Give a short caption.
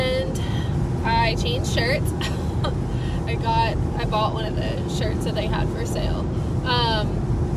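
Steady low road and engine noise inside a moving car's cabin, under a woman talking.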